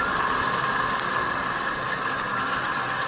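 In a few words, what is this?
electric motor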